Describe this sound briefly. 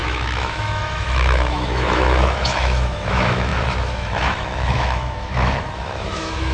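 SAB Kraken 580 electric RC helicopter in flight: its rotor blades whoosh and its motor whines, swelling and fading over and over as it flies manoeuvres.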